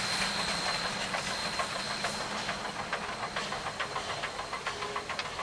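Shay geared steam locomotive working past under heavy smoke, its steam and running gear giving way to open railroad cars rolling by with many sharp clicks and clanks from the wheels, the whole sound slowly fading as the train moves away.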